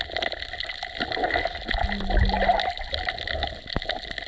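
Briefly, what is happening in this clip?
Water noise picked up by a camera held just under the surface: muffled sloshing with a constant fine crackle.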